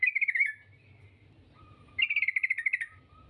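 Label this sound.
bulbul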